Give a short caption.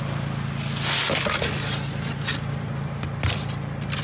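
Dry sugarcane leaves rustling and scraping as someone pushes through the cane, in several short brushing bursts.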